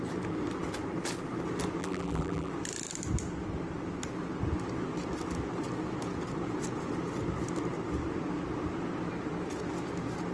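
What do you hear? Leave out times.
Unboxing handling noise: a shrink-wrapped retail box being handled and cut open, with several short crinkles and rustles of plastic film.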